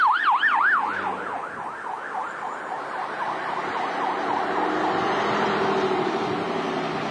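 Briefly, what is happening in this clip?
Emergency vehicle siren.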